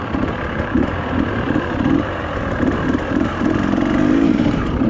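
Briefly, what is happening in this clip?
Enduro dirt bike engine running under the rider, its revs rising and falling with the throttle over rough trail, with the bike rattling over bumps.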